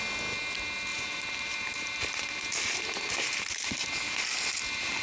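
Wood campfire crackling with scattered snaps, mixed with rustling from people moving and handling things beside it, which grows louder in a few bursts midway.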